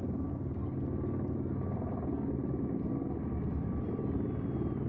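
A formation of helicopters flying toward the listener: a steady, loud rotor and engine rumble with a fast rotor-blade beat.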